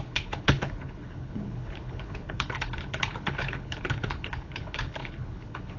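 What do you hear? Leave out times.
Computer keyboard typing.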